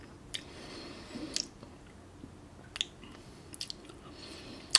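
Mouth sounds of someone tasting whisky: a handful of wet lip smacks and tongue clicks spread over the few seconds, the loudest near the end, with quiet breaths between.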